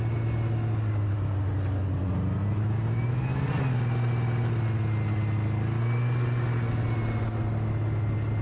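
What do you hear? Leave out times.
Yamaha Venture snowmobile engine running steadily while under way.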